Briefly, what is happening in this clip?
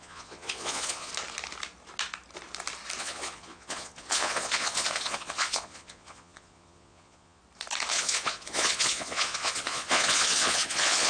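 Plastic snack packets crinkling as they are handled, in bouts with short quiet gaps.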